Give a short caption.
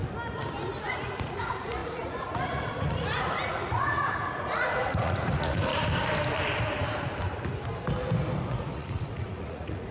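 A futsal ball being kicked and bouncing on a wooden sports-hall floor, with children and spectators calling and shouting in the echoing hall.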